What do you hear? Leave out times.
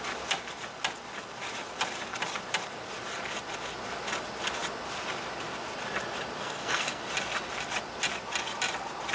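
Paper wipe scrubbing across the circuit board of a GM truck instrument cluster to clean off solder flux residue: steady scratchy rubbing with many small clicks and scrapes.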